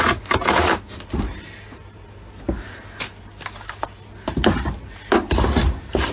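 Knocks and clunks of a Stihl MS170 chainsaw being picked up, turned over and set back down on a wooden workbench, with its engine off. They come irregularly, with a cluster about half a second in and several more in the last two seconds.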